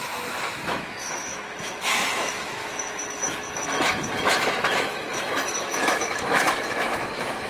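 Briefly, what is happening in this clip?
Single-car electric streetcar passing close on street track.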